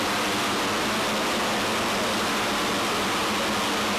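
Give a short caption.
Racing motorcycle engines running on the circuit, a loud, steady din that stays at one level throughout with no single bike standing out.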